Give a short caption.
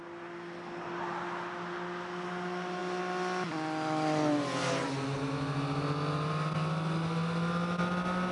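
Motorcycle engines running as the bikes ride past, each pass rising in level and dropping in pitch.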